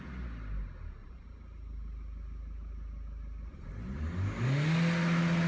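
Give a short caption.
Turbocharged car engine heard from inside the cabin on a stationary free-rev: revs dropping back to idle, idling.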